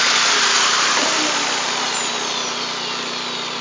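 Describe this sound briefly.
Angle grinder with a sanding disc grinding a rusty steel plate.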